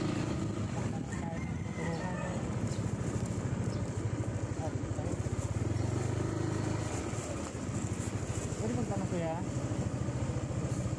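Motorcycle engine running steadily while riding, with a person's voice heard briefly near the end.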